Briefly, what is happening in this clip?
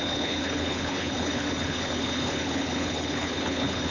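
2011 Haas ST-10T CNC lathe spindle spinning its empty chuck with a steady high whine.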